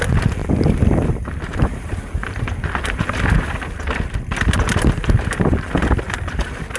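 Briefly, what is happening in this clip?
Electric mountain bike ridden fast down a rough dirt trail: tyres rolling over dirt and roots, with chain and frame rattling over the bumps, and wind buffeting the microphone.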